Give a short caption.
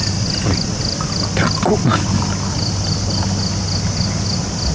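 Insects buzzing steadily in the background, a high drone that pulses softly.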